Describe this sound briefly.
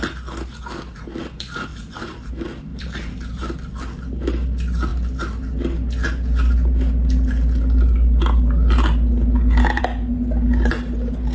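A person biting into and chewing chunks of hard crushed ice close to the microphone: a fast, irregular run of crisp crunches, over a steady low hum.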